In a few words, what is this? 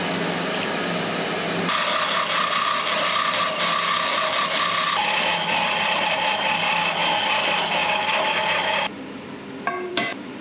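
bandsaw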